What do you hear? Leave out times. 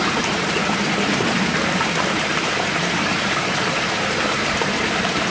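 Steady running and trickling water of a koi pond, with a few faint clicks scattered through it.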